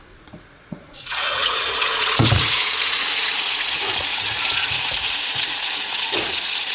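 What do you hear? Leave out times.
Batter-coated poornam balls deep-frying in hot oil.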